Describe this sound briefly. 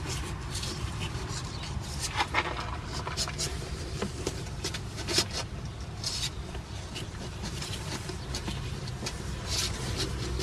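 Newborn San'in Shiba puppies shuffling and scrabbling on cardboard: scattered small scratches and clicks.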